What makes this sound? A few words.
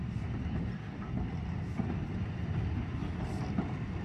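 steam locomotive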